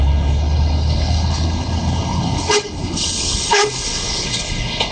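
Articulated lorry's diesel engine running as it approaches and passes close by, with two short toots of its horn about a second apart and a brief hiss between them.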